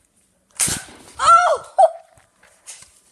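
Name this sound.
toy gun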